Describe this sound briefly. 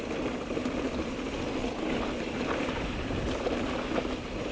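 Mountain bike riding down a dry dirt singletrack: the tyres roll over dirt and gravel and the bike rattles and clicks over bumps, with wind on the microphone.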